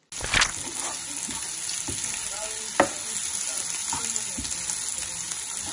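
Sliced onions and garlic sizzling in a hot nonstick frying pan as they are stirred with a spatula, starting about half a second in, with a couple of sharp knocks of the spatula against the pan.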